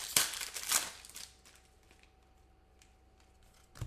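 Trading cards and a card-pack wrapper rustling and crinkling in the hands. The crinkling is loudest in the first second, then fainter handling, with a soft thump near the end.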